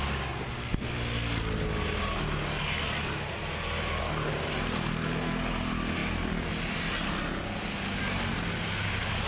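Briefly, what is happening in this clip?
A column of maxi-scooters riding past one after another, their engines humming and tyres hissing.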